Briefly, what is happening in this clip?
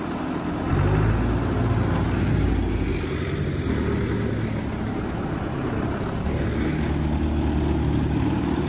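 Massey Ferguson 65 tractor's diesel engine running just after starting, working the rear muck scraper.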